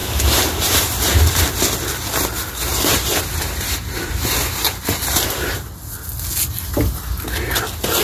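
Pop-up tent fabric and its carry bag rustling and crinkling as they are handled, in scattered irregular scrapes and rustles, with a low rumble underneath.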